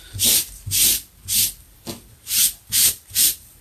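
A wet wipe rubbed back and forth over a silkscreen stencil transfer, about two rubbing strokes a second, cleaning off white chalk paste.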